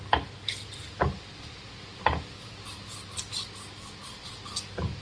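A blunt kitchen knife scoring a river fish: four sharp knocks spread unevenly, with faint scraping and rubbing of the blade through scales and flesh in between.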